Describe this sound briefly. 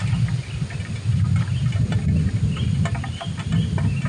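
Kingfisher chicks in the nest burrow giving faint, short high-pitched chirps again and again.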